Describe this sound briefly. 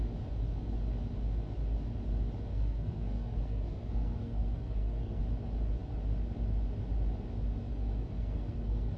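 Two Goodman air-conditioner condensing units running together: a steady low hum and rumble.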